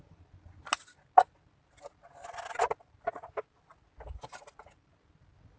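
Small plywood bird box being handled and turned over on a table: a few sharp wooden knocks, the loudest about a second in, then a short scrape and a run of light taps.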